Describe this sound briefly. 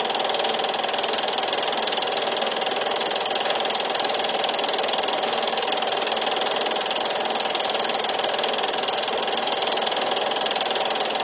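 8mm film projector running: a steady mechanical whir with a fast, even clatter from its motor and film-advance mechanism.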